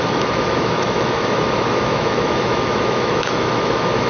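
A few small sharp clicks as a suction-cup opening tool pries at an iPhone 6S display, the clearest about three and a half seconds in, over a steady fan-like hiss with a faint steady tone.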